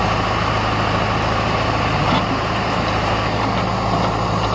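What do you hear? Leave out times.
Tata 2518 tipper truck's diesel engine running steadily while its hydraulic hoist raises the dump body to tip a load of soil.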